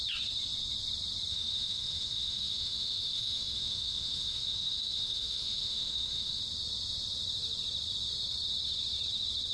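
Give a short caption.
Outdoor insect and bird ambience.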